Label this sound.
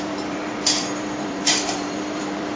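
thurible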